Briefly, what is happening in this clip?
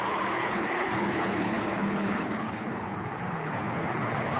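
Drift cars' engines revving hard, the pitch rising and falling over and over as the cars slide through the corners in a tandem run.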